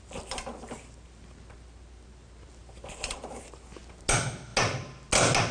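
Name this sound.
torque wrench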